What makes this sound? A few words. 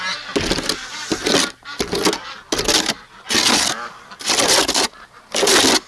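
goose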